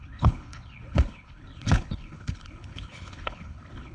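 A wooden stick clubbing a steelhead trout on the head to kill it: three hard blows about three quarters of a second apart, then a lighter knock.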